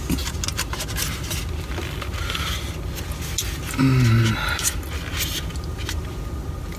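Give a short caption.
A styrofoam cup being handled, with a sharp click and a scrape, over a low steady rumble inside a car's cabin.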